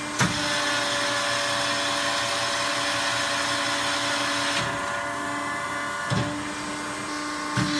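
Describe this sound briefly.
Industrial plastics-processing machine running.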